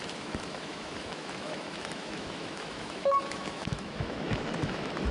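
Steady rain falling on a wet wooden boardwalk, an even hiss. About three seconds in, a short two-note chime sounds.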